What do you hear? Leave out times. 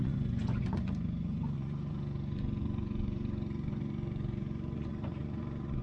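A motor engine running steadily with a low hum.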